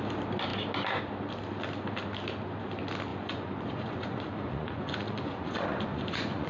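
A plastic courier mailer being crinkled and torn open by hand, with sharp crackles about half a second in and again near the end.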